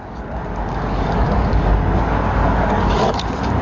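A steady low rumbling noise that swells over the first second and a half and then holds.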